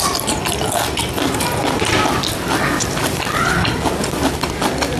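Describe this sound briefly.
Close-miked eating: chewing and crunching.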